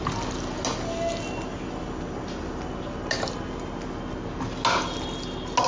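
A metal spoon scraping and clinking against a steel kadai and the steel jar of a mixer-grinder as cooked onion-tomato masala is scooped across. There are several sharp clinks, the loudest about four and a half and five and a half seconds in.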